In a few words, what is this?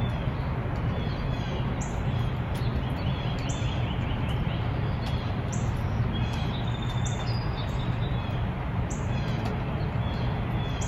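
birds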